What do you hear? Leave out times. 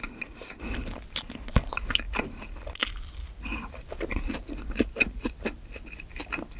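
Close-miked chewing of chocolate whipped-cream cake, with many short, sharp wet mouth clicks as the cake and cream are bitten and worked in the mouth.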